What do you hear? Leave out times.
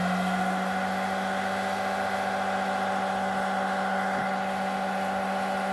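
Car engines held at a steady pitch during burnouts, the drive wheels spinning in tyre smoke.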